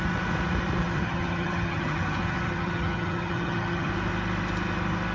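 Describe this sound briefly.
John Deere 410G loader backhoe's diesel engine running steadily while the hydraulics work the loader and stabilizer.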